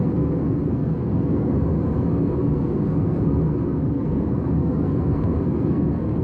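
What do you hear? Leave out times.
Jet airliner cabin noise in flight: a steady low drone of engines and rushing air that does not change.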